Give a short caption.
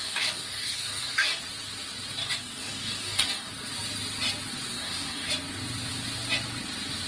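Noodles stir-frying on a large flat iron griddle, sizzling steadily.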